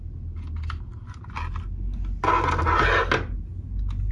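Clear plastic packaging being handled: small clicks and taps, then about a second of loud plastic crinkling and scraping about two and a half seconds in as the model coach is worked out of its case.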